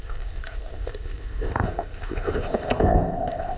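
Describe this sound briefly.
Muffled underwater water sound: gurgling and bubbling with scattered small clicks and knocks, picked up by a camera below the surface.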